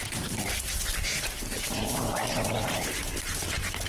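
Two Boston terriers growling and scuffling as they tug at a chewed-up rubber football between their jaws.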